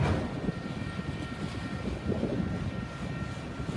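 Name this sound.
freight train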